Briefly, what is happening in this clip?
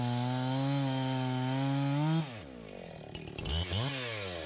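Husqvarna two-stroke chainsaw cutting through logs at full throttle, its pitch wavering as the chain loads in the wood.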